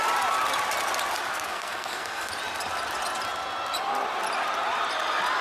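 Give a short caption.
Live basketball game heard from the stands: a steady murmur of crowd chatter, with the ball bouncing on the hardwood and repeated short squeaks of sneakers on the court.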